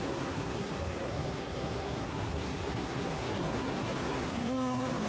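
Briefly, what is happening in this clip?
Huka Falls' whitewater on the Waikato River rushing through its narrow rock chasm: a steady, loud roar of fast-flowing water.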